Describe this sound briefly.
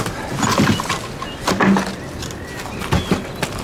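Broken wooden planks and rubble being pulled aside by hand: irregular knocks, scrapes and clatters of wood and debris.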